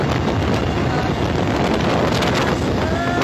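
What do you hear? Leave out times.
Helicopter engine and rotor running, a loud steady roar heard from inside the cabin.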